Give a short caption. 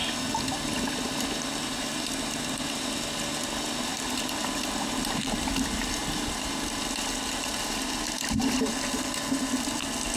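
Underwater ambience picked up by a submerged camera: a steady water hiss with many scattered sharp clicks and crackles.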